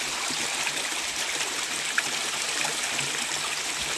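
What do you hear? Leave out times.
Creek water running steadily over rocks.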